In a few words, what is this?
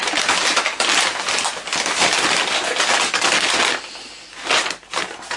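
paper bag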